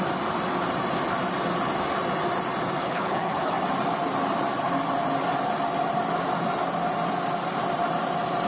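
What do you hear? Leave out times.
Vertical ring die pellet mill running steadily while it presses pellets: a constant machine drone with a steady mid-pitched hum that holds level throughout.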